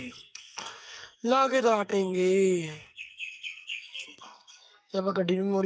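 A person's voice, with a rapid, evenly pulsed high-pitched chirping in the middle lasting about a second and a half.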